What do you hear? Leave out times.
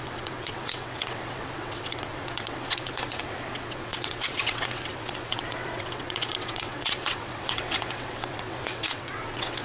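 Irregular sharp clicks and snaps of plastic support material being picked and broken out of a 3D-printed bearing with a pointed tool, several close together at times.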